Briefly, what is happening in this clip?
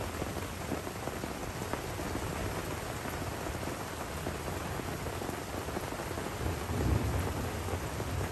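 Tropical rain falling steadily on forest foliage and a wet dirt track.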